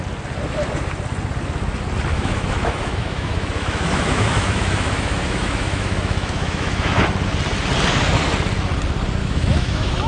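Sea waves washing and splashing against the boulders of a rock breakwater, mixed with wind buffeting the microphone, growing louder as it goes.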